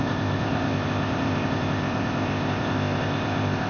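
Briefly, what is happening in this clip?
The 1985 Duplex ladder fire truck's eight-cylinder turbo diesel engine idling steadily.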